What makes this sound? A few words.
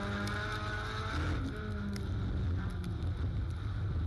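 race car engine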